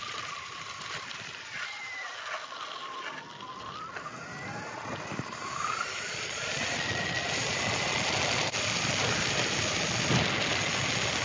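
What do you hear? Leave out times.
Segway X260 electric dirt bike being ridden: its electric motor whines, the pitch rising and falling with speed, over heavy wind rush on the microphone.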